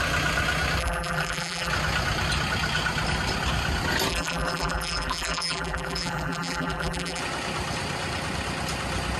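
An engine running steadily at idle, with a cluster of sharp clicks or knocks from about three and a half to five seconds in.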